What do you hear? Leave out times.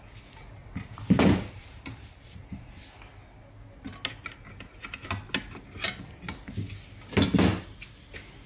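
Sheet-metal chassis of a car radio head unit handled and fitted together with its circuit board: scattered clicks, small rattles and metallic clatter.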